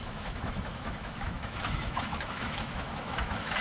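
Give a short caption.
Narrow-gauge steam train passing: the locomotive and its coach and freight wagons roll by, their wheels clattering in a rapid run of clicks over the rail joints, with a hiss of steam.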